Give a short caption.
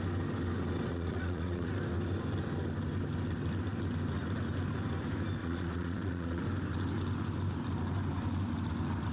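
A drag car's engine idling steadily with a low, even rumble, under crowd voices.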